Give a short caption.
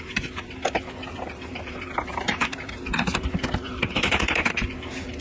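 Scattered clicks, taps and knocks of a screwdriver working the screws of concealed cabinet-door hinges and of cabinet doors being handled and fitted.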